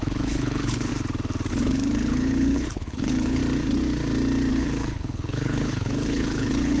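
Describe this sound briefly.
Beta dirt bike engine running under varying throttle on rough singletrack, its note rising and falling with short dips where the throttle closes, with scattered knocks and clatter from the bike on the trail.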